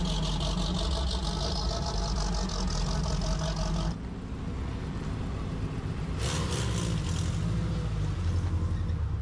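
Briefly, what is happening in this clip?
Car engines running at low revs.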